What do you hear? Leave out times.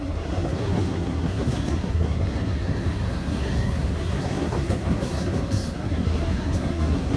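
CSX mixed freight train rolling past at close range: steel wheels clacking over the rail joints over a steady low rumble. Brief high-pitched wheel squeals come in the later part.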